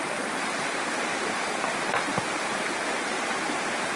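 Shallow rocky stream flowing steadily over stones. About two seconds in there is a single sharp knock, followed moments later by a softer one.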